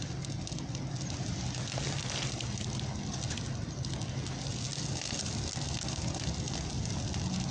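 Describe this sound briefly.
Dry brushwood bonfire burning, with frequent irregular sharp crackles and pops over a steady rush of flame.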